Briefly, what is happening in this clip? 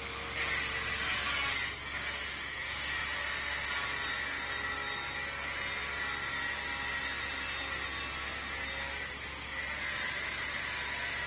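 Handheld angle grinder with a cutting disc slicing through steel angle iron: a loud, steady grinding whine whose pitch wavers as the disc is loaded.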